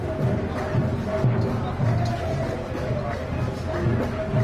Calçadão de Londrina: Taikos e capoeira - Taikos e capoeira / Taikos and capoeira
Panorama sonoro: grupo com cerca de 20 pessoas realizava uma apresentação de capoeira nas proximidades da Praça Marechal Floriano Peixoto com instrumentos típicos como berimbaus, pandeiros e atabaque. Em outra quadra do Calçadão, próximo à Praça Gabriel Martins, diversos grupos de descendentes de japoneses apresentavam músicas tradicionais com instrumentos típicos, como taikos, em memória dos ataques nucleares sofridos pelo Japão no fim da Segunda Guerra Mundial.
Sound panorama: group with about 20 people performed a presentation of capoeira in the vicinity of the Marechal Floriano Peixoto Square with typical instruments such as berimbaus, tambourines and atabaque. in another block of the boardwalk, next to Gabriel Martins Square, several groups of descendants of japanese presented traditional songs with typical instruments, like taikos, in memory of the nuclear attacks suffered by Japan at the end of World War II.
- Centro, Londrina - PR, Brazil, 6 August, 10:15